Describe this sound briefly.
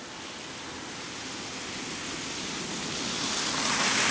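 A car passing on a wet, slushy road.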